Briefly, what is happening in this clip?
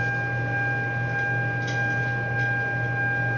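Engine-oil dipstick being handled and wiped with a shop rag: scattered light clicks and scrapes. Underneath is a loud, steady hum with a high whine.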